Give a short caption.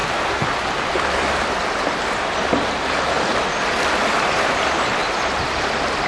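Fast river water rushing steadily through a whitewater slalom course.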